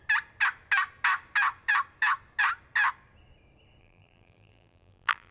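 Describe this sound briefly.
Hen turkey yelps made close by on a hand-held turkey call.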